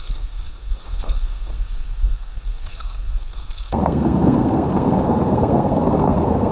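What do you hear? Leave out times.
Kayak paddling on calm water: small drips and splashes from the paddle.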